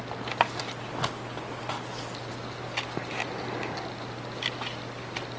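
Hobby razor knife cutting a small opening out of a paper template on a carpet backing: faint, irregular scratches and small clicks as the blade is drawn and pressed through the paper.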